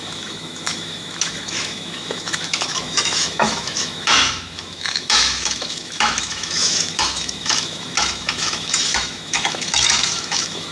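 Shells of hard-boiled eggs being cracked and peeled off by hand: an irregular run of small crackles and sharp clicks. A short falling vocal sound comes at the very end.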